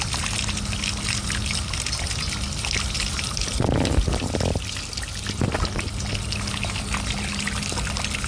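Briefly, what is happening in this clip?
Water trickling and dripping down a copper cup-style rain chain, spilling steadily from cup to cup with many small splashes.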